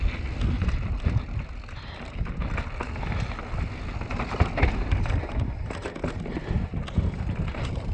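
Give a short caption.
Commencal Meta mountain bike ridden fast down a dirt-and-rock singletrack: a continuous rumble of the tyres over the trail, with frequent clicks and knocks from the bike rattling over roots and rocks.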